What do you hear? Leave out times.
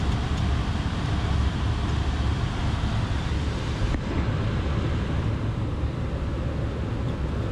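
Air-conditioning system running on a cooling call: a steady mechanical hum with the noise of the fan moving air.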